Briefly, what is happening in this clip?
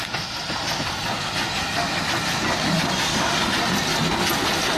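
BR Standard Class 4 2-6-4T steam tank locomotive, with its coaches, approaching and running past close by, growing louder as it nears, with many sharp clicks from the wheels and train.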